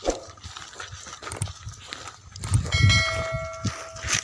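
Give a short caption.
Footsteps and rustling on dry, cloddy ploughed soil as people walk across a field, with irregular low bumps from the walking.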